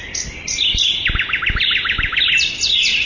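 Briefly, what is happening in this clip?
Songbirds chirping and trilling: a dense, unbroken run of short high calls and rapid trills.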